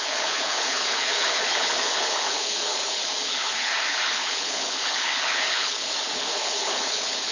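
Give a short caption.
Compressed-air paint sprayer spraying paint.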